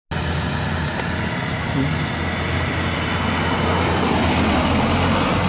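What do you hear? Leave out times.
Steady road traffic noise with a low hum.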